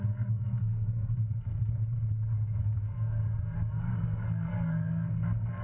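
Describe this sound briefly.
Citroën Saxo race car engine heard from inside the cabin, running hard under racing load with the revs rising and falling through gear changes and corners.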